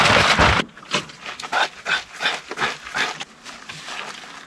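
Powdered drink mix being shaken up in a plastic gallon jug of water, the liquid sloshing loudly in the first second, then in a run of softer rhythmic sloshes about three a second that fade away.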